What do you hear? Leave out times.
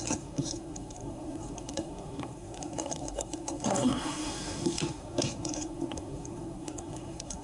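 Screwdriver blade prying and scraping at the copper winding of a Honda CB250N ignition stator coil as the old wire is stripped off. It makes irregular metallic clicks and scrapes, a few sharp ones standing out.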